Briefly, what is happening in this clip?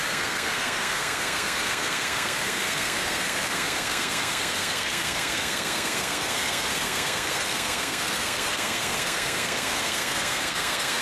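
Twin 70 mm electric ducted fans of an E-flite Su-30 model jet in flight, heard from on board along with the rush of air. It is a loud, steady, hiss-like noise that holds at one level throughout.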